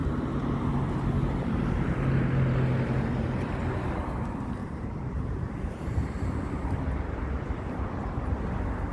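Road traffic noise: a motor vehicle's engine hum swells as it passes, loudest about two to three seconds in, over a steady background of traffic.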